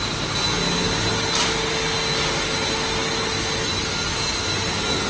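Rotary polishing machine running steadily as the car's body is rubbed with compound, a constant whine over a rushing hiss.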